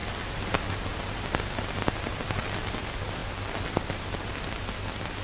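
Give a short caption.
Steady hiss over a low hum.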